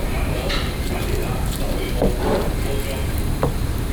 綠屋小鑽, 桃米里 - In the small restaurant
In the small restaurant, Traffic Sound
Nantou County, Puli Township, 桃米巷68號, 10 June 2015, 19:28